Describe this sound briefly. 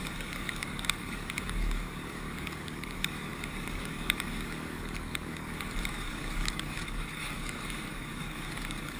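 Honda CRF250X trail bike's four-stroke single-cylinder engine running steadily under way on a gravel track, with wind on the helmet-camera microphone. Scattered sharp ticks and a few brief low thumps from bumps along the way.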